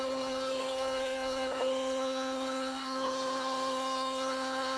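CNC router spindle running at 18,000 RPM with a downcut spiral bit taking a shallow pass through MDF: a steady, even-pitched whine.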